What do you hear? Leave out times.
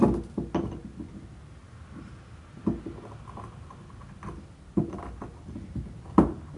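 Frankincense resin being ground with a pestle in a mortar.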